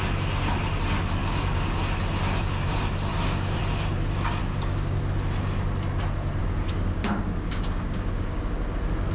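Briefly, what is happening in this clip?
Semi-truck's diesel engine running steadily at low revs.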